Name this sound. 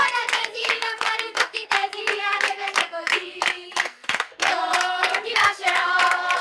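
team cheer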